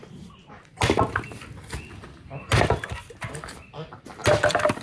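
Axe splitting firewood logs on a wooden chopping block: three heavy chops nearly two seconds apart, each a sharp crack of the wood splitting followed by the split pieces knocking down.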